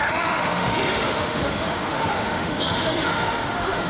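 Karate students training on mats in a large, echoing sports hall: a murmur of voices with scattered thumps of feet and strikes. A brief high-pitched call sounds just before three seconds in.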